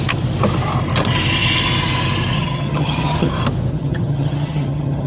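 Bentley Continental GT's rotating dashboard display turning from the analogue dials to the touchscreen. A few clicks from the button come first, then an electric motor whines for about two and a half seconds and stops with a click, over a steady low cabin hum.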